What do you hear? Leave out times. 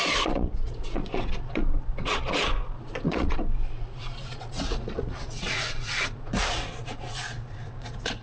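DeWalt cordless drill/driver running in short bursts, tightening the hose clamps.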